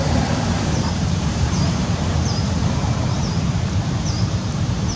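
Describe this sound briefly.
Outdoor ambience.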